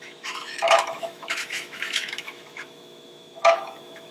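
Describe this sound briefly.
Eggs set one by one into a glass saucepan of water, knocking and clinking against the glass and against each other at irregular moments. Between the clinks comes the rustle of a pulp egg carton being handled, over a faint steady hum.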